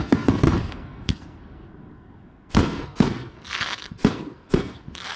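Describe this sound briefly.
Aerial fireworks shells bursting in a dense, rapid series of sharp bangs.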